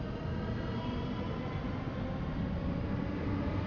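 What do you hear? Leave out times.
NMBS/SNCB Siemens Desiro ML (AM08) electric multiple unit running past on the near track over a steady rumble of wheels on rail.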